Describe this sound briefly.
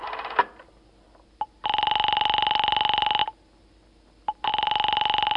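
Telephone ringing tone heard through the receiver: two long rings with a pause between, the call ringing unanswered at the far end.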